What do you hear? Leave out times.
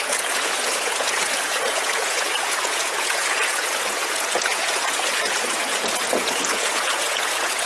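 Stream water flowing steadily through a small metal gold sluice box with riffles, a constant splashing rush, with now and then a faint click.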